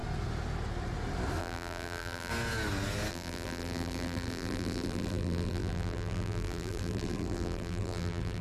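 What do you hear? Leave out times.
Busy city street traffic heard from a bicycle riding among it: a steady low rumble of car and motorcycle engines.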